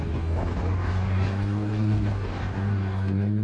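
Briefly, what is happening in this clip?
Arctic Cat 1100 Turbo snowmobile's turbocharged four-stroke engine running at trail speed, its pitch dropping and climbing again several times as the throttle is eased off and reapplied.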